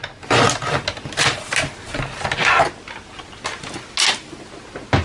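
Sliding paper trimmer cutting a square of patterned paper diagonally: a sharp click at the start, then a series of swishes and scrapes as the blade runs along its rail through the paper.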